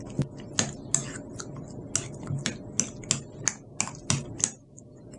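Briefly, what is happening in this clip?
Metal spoon clinking and scraping against a bowl while stirring raw chicken pieces in egg and seasoning: irregular light clicks.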